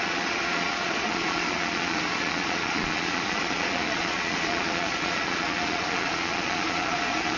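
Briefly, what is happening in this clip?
Large sawmill band saw running steadily while a soft-wood log is fed through the blade, the saw's drive engine running under it. The noise holds one even level, with a steady whine through it.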